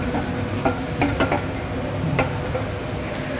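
A 6-inch pipe and 90° elbow being rotated by hand on pipe jack stands: a series of light metal clicks, knocks and scraping, over steady background noise. A high hiss comes in near the end.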